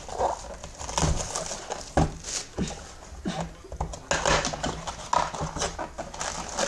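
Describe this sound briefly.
Plastic and foil packaging of a Panini Prizm football blaster box crinkling and tearing as the box is opened and its foil card packs are pulled out, with several louder sharp crackles among the rustling.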